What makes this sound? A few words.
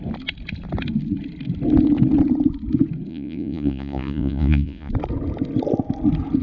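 underwater water noise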